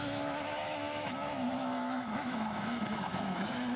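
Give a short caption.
S2000 rally cars, Škoda Fabia S2000s among them, driving flat out on a rally stage: the engine note rises and falls over and over with throttle and gear changes.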